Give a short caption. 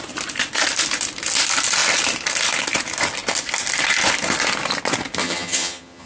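Foil wrapper of a Panini trading-card sachet crinkling and tearing as it is ripped open and the cards pulled out.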